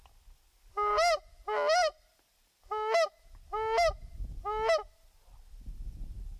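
Goose honking: five loud two-note honks, each a low note breaking up into a higher one, two close together and then three.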